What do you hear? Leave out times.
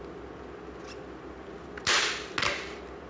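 Slime squeezed and kneaded by hand, giving a scattered series of sharp pops and clicks as trapped air bursts out, about nine in all.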